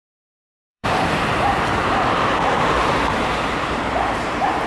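A dog barking in short, separate barks over the steady running of a MAN TGM fire engine's diesel engine; the sound cuts in about a second in.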